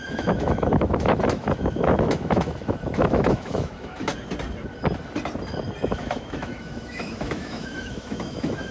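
Narrow-gauge passenger train running on the White Pass & Yukon Route, heard from an open car platform: wheels clattering and knocking over the rails, loudest in the first half, with short high metallic wheel squeals that come more often near the end.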